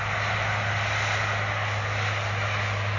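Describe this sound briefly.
Airliner engines running loud, a continuous rushing noise with a low hum.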